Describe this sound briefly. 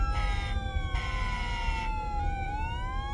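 Several emergency vehicle sirens wail together, their pitches rising and falling out of step, over a low rumble.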